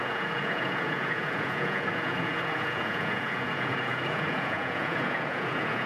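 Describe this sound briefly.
Steady diesel engine sound from a DCC sound-fitted OO gauge model of a Freightliner Class 70 locomotive running slowly, with a thin steady whine over an even hall background.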